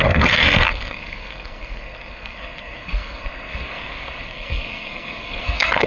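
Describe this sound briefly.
Seawater sloshing and splashing around a GoPro at the ocean surface, with quieter, muffled stretches in between.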